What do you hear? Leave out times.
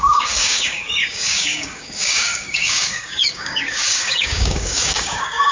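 A flock of budgerigars chirping and chattering, with short scattered warbles.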